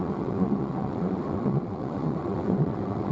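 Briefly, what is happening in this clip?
Running noise inside a moving Tobu Skytree Line electric commuter train: a steady rumble of wheels on the rails with a constant low hum.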